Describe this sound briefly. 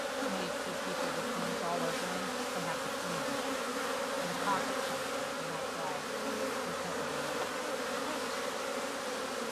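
A clustered honey bee swarm buzzing steadily, a dense hum of many bees, stirred up as the cluster is scooped by hand.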